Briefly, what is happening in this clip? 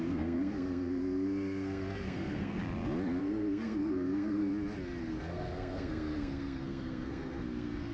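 KTM SX-F 250 four-stroke single-cylinder motocross engine under race throttle, heard from on board: its pitch climbs and drops over and over as the rider opens and closes the throttle through the gears.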